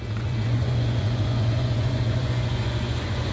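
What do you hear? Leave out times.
An engine idling steadily.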